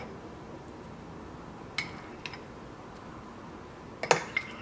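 A spoon tapping and clinking against a glazed ceramic bowl as dollops of mayonnaise are scooped in: a few light, separate clicks, the loudest a quick pair a little after four seconds in.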